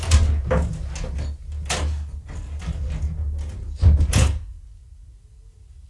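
A run of bumps, knocks and rubbing noises with a low rumble, lasting about five seconds and then stopping suddenly, the loudest knocks near the start and about three and a half seconds in.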